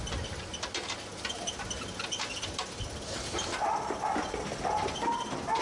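Metal clanks and knocks from a sheep handling crate and race over a steady mechanical background, with sheep bleating from about four seconds in.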